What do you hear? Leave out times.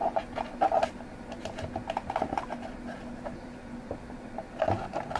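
Hands handling wires and small parts on a clear acrylic case.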